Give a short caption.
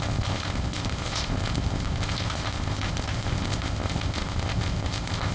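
Apple Pencil tip tapping and sliding on the iPad Pro's glass screen while drawing: scattered light clicks over a faint low hum.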